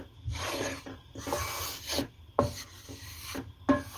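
Wooden spatula scraping and stirring dry flour around a non-stick frying pan in repeated rubbing strokes, with a couple of sharper knocks. The flour is being dry-toasted over low heat and kept moving so it does not burn.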